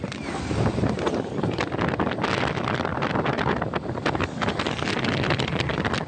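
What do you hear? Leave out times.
Wind rushing over the microphone of a moving motorcycle, mixed with its engine and tyre noise at cruising speed.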